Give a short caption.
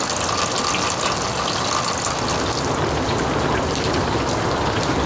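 Ice pellets falling steadily, a dense patter of tiny ticks on grass, a plastic bag and a deck.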